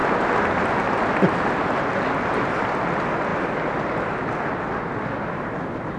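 Large audience applauding, a dense steady clapping that slowly dies down, with one short sharp sound about a second in.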